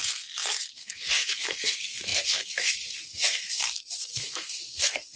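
Hands in thin plastic gloves stretching and kneading sticky chocolate glutinous-rice dough: the dough peels and tears as it pulls apart and the gloves crinkle, a dense run of small crackles.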